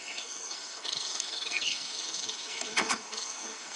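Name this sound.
hatchet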